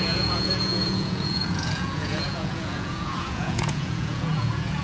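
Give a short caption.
Indistinct voices over a steady low hum.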